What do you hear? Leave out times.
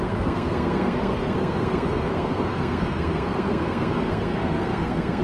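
Montreal Metro rubber-tyred train heard from inside the car, pulling away from a station and running through the tunnel.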